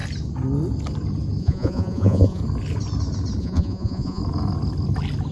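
Insects chirping in short, high, pulsed trills, repeating every few seconds, over a low steady hum.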